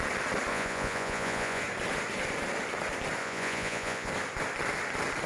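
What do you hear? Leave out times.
Fireworks and firecrackers going off in a dense, continuous crackling barrage.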